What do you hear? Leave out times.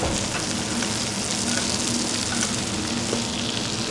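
Beef fillet steak sizzling in butter with rosemary and garlic in a frying pan, basted with a spoon.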